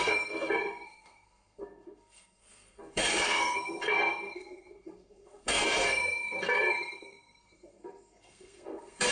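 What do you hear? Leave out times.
Iron weight plates on a loaded bar clanking and ringing as the bar is set down on the floor at each rep.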